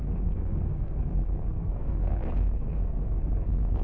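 A car driving, a steady low rumble of engine and road noise. Short swells of hiss come about halfway through and again near the end.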